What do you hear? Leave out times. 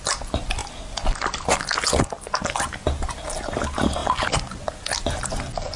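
A dog chewing soft, juicy dragon fruit.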